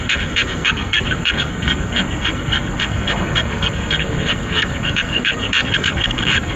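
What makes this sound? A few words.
animal call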